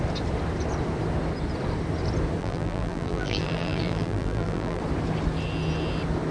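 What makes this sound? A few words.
wind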